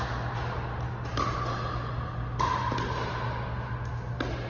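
Pickleball paddles striking the hollow plastic ball in a rally: four sharp pops a second or so apart, with fainter taps between them.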